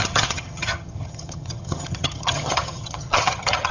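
Carpet power stretcher being worked at its toothed head: scattered clicks and rustles of the tool and carpet, a few near the start and a cluster near the end.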